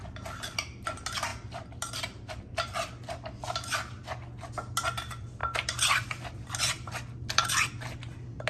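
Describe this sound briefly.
Wooden pestle pounding green papaya salad in a clay mortar, a quick steady run of knocks, with a spoon clinking and scraping against the mortar as it is turned.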